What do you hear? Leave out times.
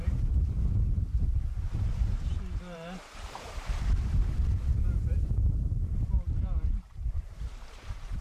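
Wind buffeting the microphone in gusts with a heavy rumble, over the wash of choppy open sea around a small sailing yacht.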